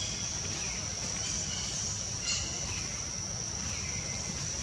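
Steady high-pitched drone of insects, with a handful of short chirping calls scattered through it.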